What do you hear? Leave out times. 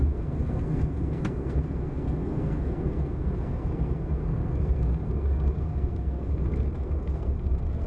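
Jet airliner cabin noise during landing, heard from a window seat over the wing: a loud, steady rumble of engines and airflow with a steady engine tone that drifts slightly in pitch.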